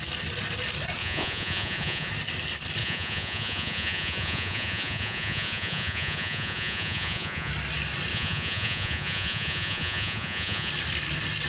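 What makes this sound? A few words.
running water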